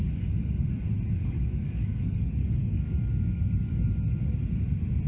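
Steady low rumble of a Boeing 737-800 cabin in flight: the CFM56-7B turbofan engines and airflow over the fuselage, heard from a seat over the wing during the approach descent. A faint thin tone sounds for a second or two near the middle.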